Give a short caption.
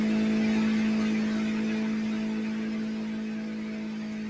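A steady electrical hum with a few fainter higher overtones over light hiss, coming through the video-call audio and slowly growing fainter.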